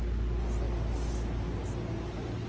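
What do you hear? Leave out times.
Steady low rumble of a commuter train car in motion, heard from inside the car, with a faint hum over it.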